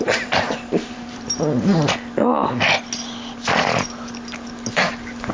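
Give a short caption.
Pug growling in short, irregular bursts while mauling and shaking a stuffed toy.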